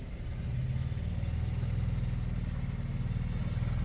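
Motorboat engine running under way, its low hum growing louder about a second in as the boat picks up speed.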